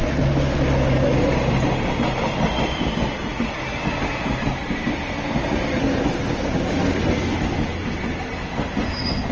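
Train running along the track through a rail yard: a steady low rumble of the locomotive and wheels on rails, with a brief high tone near the end before it fades out.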